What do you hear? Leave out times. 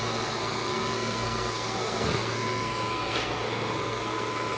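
A fan running with a steady low hum, a constant faint high whine and a light hiss.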